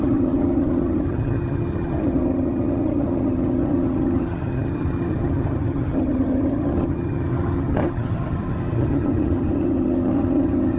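CFMoto NK450's 270-degree parallel-twin engine running through a loud aftermarket SC Project-style short slip-on exhaust, with a deep, hard big-bike tone under way. Its pitch dips and recovers several times as the throttle is eased and reopened.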